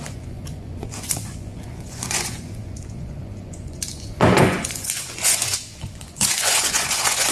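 Plastic shrink-wrap on a cardboard headphone box being slit with a knife, with a few faint scrapes. A sharp click about halfway through is the loudest sound. Then the film crinkles steadily as it is pulled off the box.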